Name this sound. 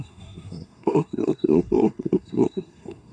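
cat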